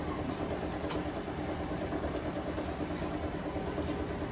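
Kitchen machinery running steadily with a low, even hum, and one sharp clatter near the end.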